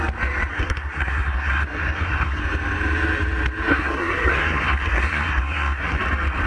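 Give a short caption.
Onboard sound of an electric power-racing kart at speed: a motor whine that rises and falls with speed over a heavy rumble of wind and vibration, with scattered knocks.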